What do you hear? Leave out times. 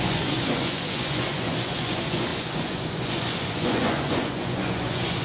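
Steady rushing background noise of a commercial kitchen.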